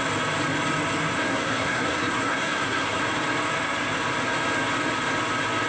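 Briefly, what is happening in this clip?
Enco metal lathe running at a steady speed, with an even whine of several steady tones from its drive, while its carbide tool turns down a cast aluminum ingot.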